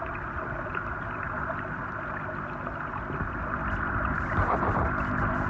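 Muffled underwater ambience picked up by a camera submerged in a koi pond: a steady low rumble with a faint hum, and a couple of brief swishes about four and a half seconds in.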